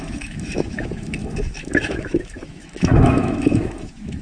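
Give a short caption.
Underwater water noise around a diver's camera.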